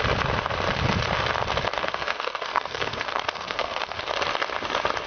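Dense crackling and popping of a vegetation fire burning dry grass and Japanese cedar trees, with a low rumble under it that fades about one and a half seconds in.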